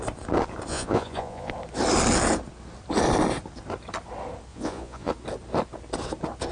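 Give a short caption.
A person eating close to the microphone: loud slurps of ramen noodles and broth, about six in all, with wet chewing and lip-smacking clicks between them.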